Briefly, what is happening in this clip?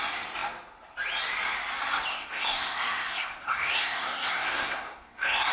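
The brushless electric motor of a Reely Firestar 1/10 2WD RC car whines in repeated throttle bursts as the car is driven in drifts. Each burst is a rising whine that cuts off.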